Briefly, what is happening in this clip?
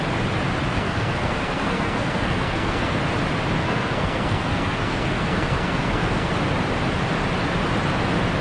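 A steady, even rushing noise with no pitch, rhythm or breaks, holding at one level throughout.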